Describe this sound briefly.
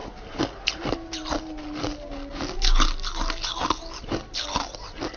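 Close-up crunching and chewing of ice: a continuous run of sharp cracks and crunches as the ice is bitten and ground between the teeth.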